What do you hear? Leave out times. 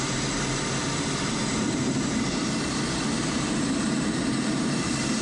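Steady in-flight cockpit noise of an aircraft: engine and airflow heard through the canopy as an even rushing noise over a low, steady drone.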